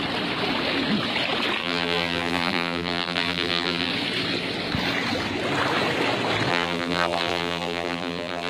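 Steady sloshing and splashing of floodwater as several people wade through it together.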